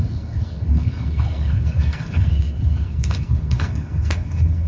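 Low, steady wind rumble on the microphone, joined from about three seconds in by a handful of sharp, irregular clicks.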